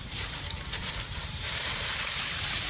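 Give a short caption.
Hands sloshing in shallow muddy water among rice plants, with three short, sharp splashes, over a steady low rumble.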